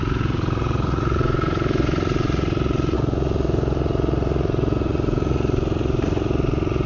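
A small engine running steadily at an even speed, with a constant hum.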